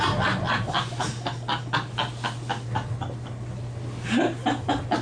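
Men laughing hard in a small studio: a run of quick, rhythmic laughs that dies away about two and a half seconds in, with a short laugh again near the end.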